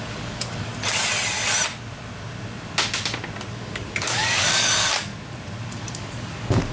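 Cordless drill with a screwdriver bit, run in two short bursts of about a second each, its motor whine rising as it spins up, backing the screws out of an electric water heater's thermostat. Light clicks of handling come between and after the bursts.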